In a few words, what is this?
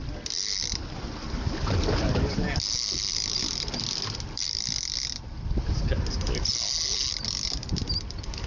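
fishing reel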